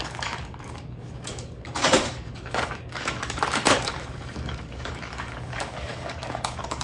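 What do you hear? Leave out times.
Plastic packaging of raw turkey breasts crinkling and crackling as it is torn open and handled, in irregular sharp crackles with a few louder ones.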